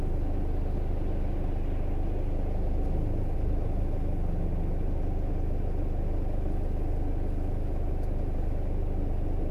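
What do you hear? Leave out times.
Steady low road and engine rumble of a car being driven in city traffic.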